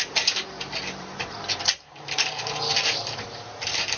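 Small metal parts clicking and clinking as washers and a bolt are screwed onto a manual grinder, in a quick irregular run of sharp clicks.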